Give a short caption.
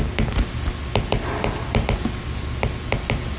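Stylus tip tapping against an iPad's glass screen while numbers are handwritten.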